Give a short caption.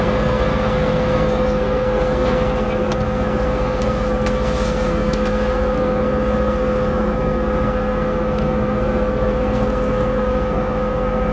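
Steady drone of the ferry's engines and onboard machinery.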